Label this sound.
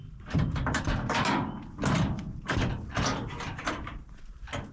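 truck bed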